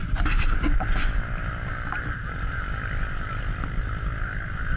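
Steady low rumble with a hiss around it, wind and vehicle noise on an action camera's microphone, with a few sharp knocks in the first second or so as the camera is handled.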